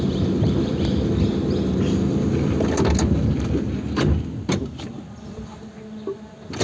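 A small car's engine running steadily, heard from inside the cabin as the car crawls over a rocky, potholed dirt track. A few sharp knocks and clunks come from the car jolting over stones, the loudest about four seconds in, and the engine sound grows quieter in the second half.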